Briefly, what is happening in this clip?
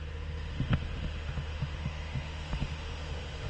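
Cat 236D skid steer loader's diesel engine running steadily, heard from inside the cab, with a few light knocks.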